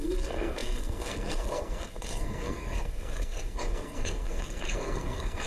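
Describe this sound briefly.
Close-miked chewing of a mouthful of sesame seeds with passion fruit: many small, irregular crunches and clicks.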